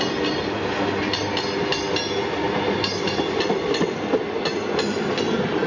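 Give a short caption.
Freight train wagons rolling past at speed, their steel wheels clattering over the rail joints in a continuous clickety-clack over a steady metallic drone.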